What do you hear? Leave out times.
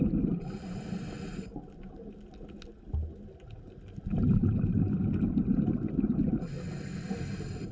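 Scuba diver breathing through a regulator underwater.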